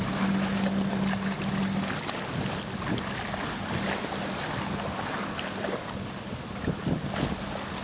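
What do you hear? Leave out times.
Wind-driven waves of choppy, muddy water lapping and splashing against the shore and wooden posts in irregular surges, with wind gusting on the microphone.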